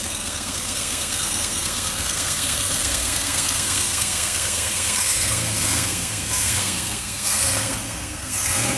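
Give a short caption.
Old Chevy wrecker's gasoline V8 running through a newly fitted single exhaust.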